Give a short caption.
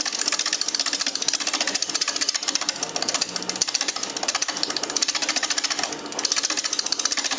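A turning tool cutting a spinning bowl blank on a wood lathe: a steady, rapid chatter of the edge on the wood, mostly high in pitch.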